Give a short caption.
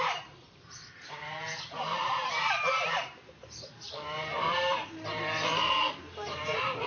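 Chickens clucking and calling, several overlapping calls at a time.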